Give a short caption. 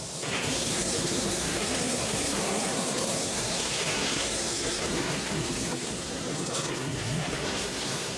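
Ocean surf breaking and washing up a sandy beach.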